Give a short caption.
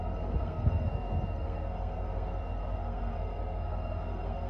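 Vossloh Euro 4000 diesel locomotive standing with its EMD 16-710 two-stroke V16 engine idling steadily, a constant droning hum.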